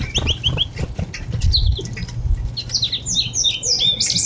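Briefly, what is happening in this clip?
Several small songbirds chirping and trilling busily at a seed feeder.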